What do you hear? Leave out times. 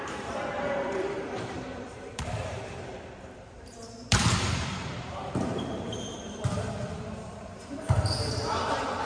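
A volleyball being struck during rallies in an echoing gym, with sharp slaps of the ball.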